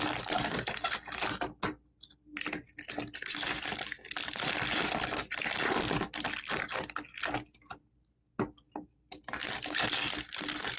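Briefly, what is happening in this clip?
Baseball card pack wrappers being torn open and crinkled, in spells of rustling with brief pauses between them.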